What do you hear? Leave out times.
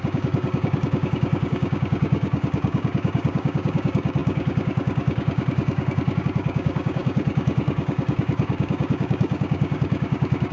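Small engine of a motorized outrigger boat running steadily under way, a fast, even pulsing beat.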